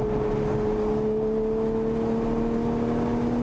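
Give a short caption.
Porsche 997 GT3's flat-six engine with a Sharkwerks exhaust bypass, heard from inside the cabin under hard track driving.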